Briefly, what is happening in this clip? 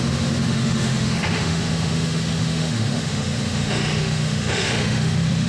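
An engine running steadily at a low, even speed, with three short sharp knocks.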